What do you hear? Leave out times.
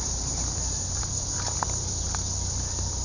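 A steady, high-pitched insect chorus, with faint footsteps on a dirt path and a low rumble underneath.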